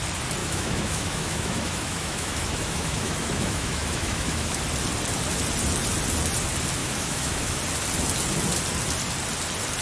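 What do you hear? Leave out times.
Heavy rain falling steadily.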